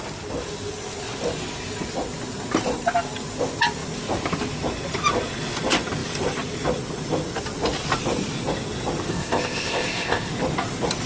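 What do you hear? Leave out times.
Miniature steam locomotive, heard from its cab, pulling away and gathering speed.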